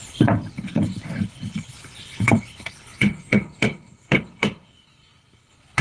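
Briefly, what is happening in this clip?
Sharp knocks of a whetstone hammered onto the spine of a knife, driving the blade through a frozen red arowana, the fish still hard from the fridge. About a dozen blows, some in quick runs of two or three.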